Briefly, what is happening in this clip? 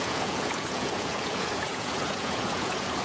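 A shallow stream rushing over rocks in small cascades, a steady splashing flow of water.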